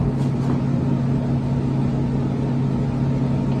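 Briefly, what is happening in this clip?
King Canada KC20VS bench mill running steadily with an even hum while spot-drilling hole centres.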